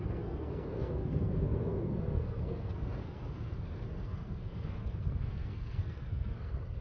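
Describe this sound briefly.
Wind buffeting the microphone over water sloshing and splashing against a sailing kayak's hull in choppy sea.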